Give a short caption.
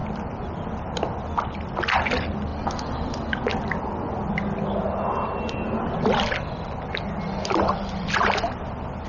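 Light sloshing and small splashes of water at the bank.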